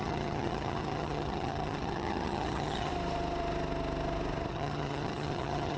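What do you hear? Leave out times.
Go-kart engine heard from on board, its pitch rising on the straights and dropping into each corner as the throttle comes on and off, over and over.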